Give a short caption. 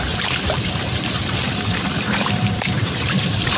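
Water trickling steadily in a flooded rice paddy, with scattered light clicks and rustles.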